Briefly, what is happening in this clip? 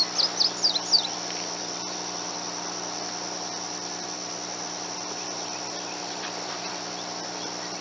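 Field insects giving a steady, high, unbroken drone.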